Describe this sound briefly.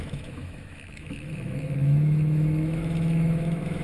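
2007 Chevy Avalanche V8 with a Flowmaster exhaust, revving up in repeated surges and easing off between them as the truck is driven through soft dune sand.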